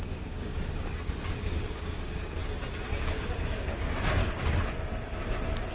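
Cabin of a LAZ-42021 bus under way: steady low engine and road rumble with the body rattling. A brief, louder rattle comes about four seconds in.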